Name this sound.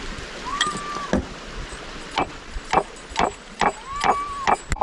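hammer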